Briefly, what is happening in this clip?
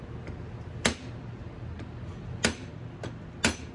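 Sharp metal-on-metal hammer blows on a screwdriver set in a stripped, rounded screw head, struck to shock the seized screw loose. There are about eleven single strikes at uneven spacing.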